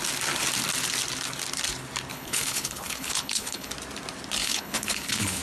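Plastic ration packets rustling and crinkling as they are handled and laid out on a wooden table, with scattered light clicks and taps.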